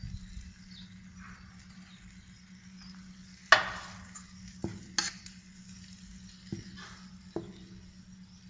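Metal spoon stirring boiling water into flour in a metal bowl to make dough, with a faint hiss and a few sharp clinks of the spoon against the bowl. The loudest clink comes a little under four seconds in.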